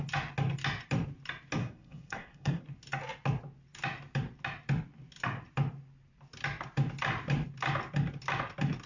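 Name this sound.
hand tool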